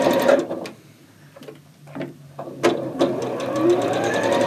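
Sewing machine stitching a quilt seam, stopping about half a second in with a click. A few light clicks follow during the pause, and it starts stitching again about three seconds in.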